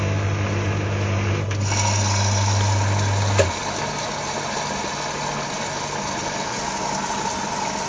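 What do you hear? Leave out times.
Whirlpool AWG 371 front-loading washing machine in its rinse cycle: the drum motor hums steadily.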